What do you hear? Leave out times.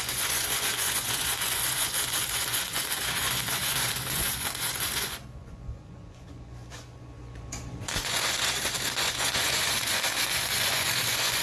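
Flux-core MIG welding arc from a Harbor Freight Titanium MIG 140: a steady crackling sizzle in three runs of welding.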